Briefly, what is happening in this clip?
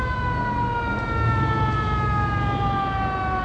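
Fire truck siren winding down.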